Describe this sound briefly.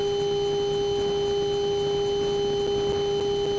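Steady electrical whine in the small plane's cockpit audio feed: one unchanging tone with a fainter higher overtone, over a faint low engine hum.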